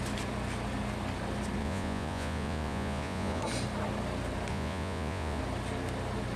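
Pages and tags of a handmade paper junk journal being handled and turned, with a few soft paper rustles, the clearest about halfway through, over a steady low hum.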